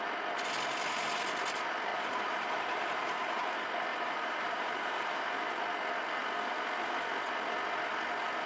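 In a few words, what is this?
lathe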